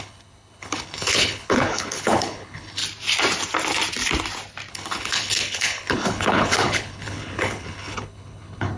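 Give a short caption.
Paper cards and cardboard packaging rustling and crinkling as hands take them out of a small box, in irregular spells with a few brief pauses.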